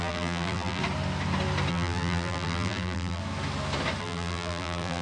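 Tractor engine running steadily under load while towing a trailed spreader across a field, with scattered sharp ticks over it.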